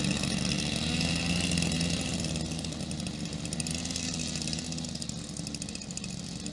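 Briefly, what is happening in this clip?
Twin piston engines of a large RC B-25 Mitchell model running at idle and taxiing, the two engines' slightly wavering pitches not quite matched, since the engines are out of sync.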